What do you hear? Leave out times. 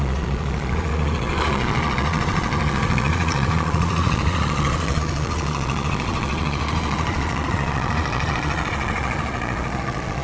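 Maruti Ignis on the road: steady engine and tyre noise that slowly rises and falls in pitch.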